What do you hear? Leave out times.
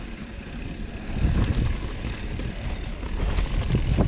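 Mountain bike riding over a dirt and leaf-covered singletrack: wind rumbling on the microphone, with tyre noise and a steady stream of rattles and knocks from the bike over bumps.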